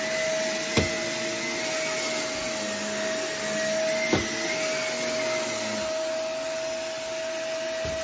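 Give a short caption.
Shark upright vacuum cleaner running on carpet.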